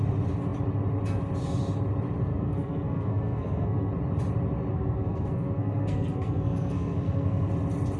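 A ship's engine running steadily: a low, even drone of constant pitch, with a few faint clicks.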